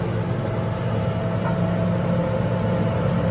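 Caterpillar D7G bulldozer's six-cylinder diesel engine running steadily under load as the dozer pushes a large boulder across dirt.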